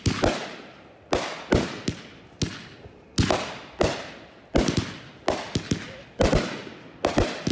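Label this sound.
fireworks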